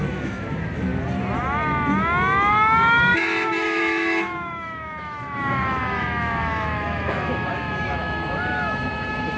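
A vehicle siren wails up in pitch, and a horn blasts for about a second. The siren then winds slowly down in pitch over several seconds.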